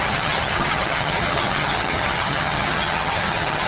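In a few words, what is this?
insects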